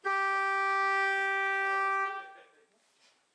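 Funicular cable car's warning horn sounded once at departure: a single loud, steady tone held about two seconds, then cut off.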